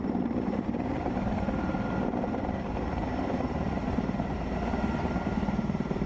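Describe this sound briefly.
Erickson S-64 Air Crane (Sikorsky Skycrane) helicopter running, with its twin turboshaft engines giving a steady high whine over loud, continuous rotor and engine noise.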